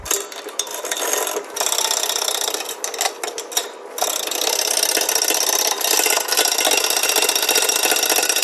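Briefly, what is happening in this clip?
Hand-pumped hydraulic shop press driving a greased ball bearing into the aluminium bore of a Yamaha jet pump housing through a steel socket, pressing it in until it is snug. Steady mechanical noise comes first.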